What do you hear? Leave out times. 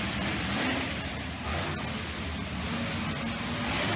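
Monster truck engines running loud, their pitch rising and falling as they rev and drive around the arena.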